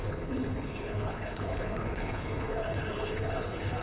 Rue Sleidan, Strasbourg, Frankreich - applause for the rescuers, doctors, nurses and others who care for those in need during the corona pandemic